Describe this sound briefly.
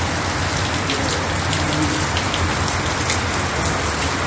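Heavy rain falling steadily on a wet gravel lot and road. It makes an even hiss, with many scattered sharp drop impacts.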